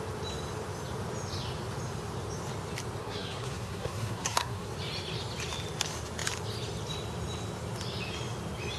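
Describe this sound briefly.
Steady low buzzing of honeybees in the air around a Warre hive as a package of bees is installed, with scattered short bird chirps throughout.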